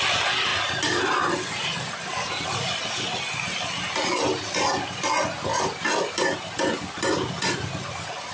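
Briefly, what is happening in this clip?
A spatula stirring potatoes and fenugreek leaves frying in a kadhai: repeated scrapes against the pan.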